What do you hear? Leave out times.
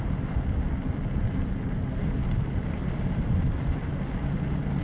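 Wind rushing over the microphone of a bicycle-mounted camera while riding along a paved path, a steady low rumble with a faint hum underneath from the bicycle rolling.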